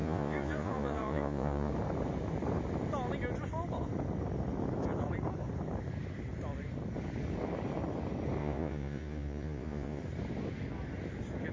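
Wind buffeting a moving phone's microphone, a steady low rumble, with a few brief snatches of voices in the first half.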